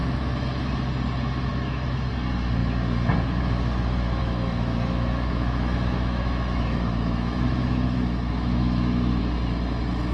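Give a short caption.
Caterpillar 320D hydraulic excavator's diesel engine running steadily while the machine works, its pitch shifting slightly up and down.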